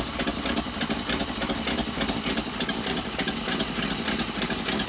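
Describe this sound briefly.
Mopar 413 V8 of a 1972 Superior motorhome running with the engine cover off, just brought back to life after sitting about twenty years.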